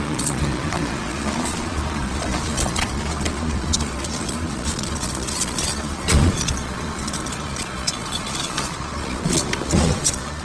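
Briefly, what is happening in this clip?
Small metal tools and parts clinking and tapping as they are handled, with three louder knocks spread through.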